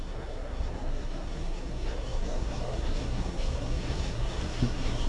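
A whiteboard being wiped clean with a hand-held duster: a rubbing noise over a steady low rumble.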